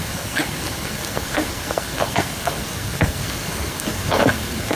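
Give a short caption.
Irregular light clicks and taps from a kitten's paws and claws on a woven floor mat as it plays, about ten in all, the sharpest just as it begins.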